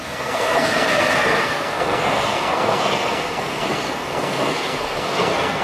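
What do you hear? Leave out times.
JR Freight EF210 electric locomotive hauling a long container train past at speed.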